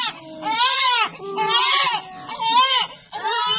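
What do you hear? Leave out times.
Newborn baby crying.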